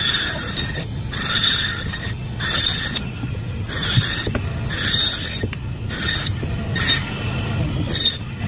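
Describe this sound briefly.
Band saw cutting frozen fish into steaks.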